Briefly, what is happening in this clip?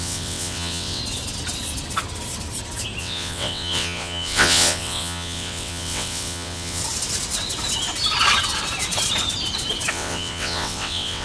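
Small songbirds chirping in short repeated clusters of high notes.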